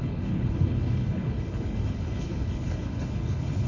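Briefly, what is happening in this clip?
Steady low outdoor rumble.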